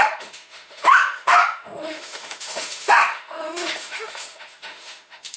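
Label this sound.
dog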